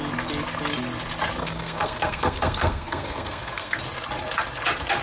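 Beer-battered fish deep-frying in a pot of hot oil: a steady sizzle and bubbling, thick with small crackles.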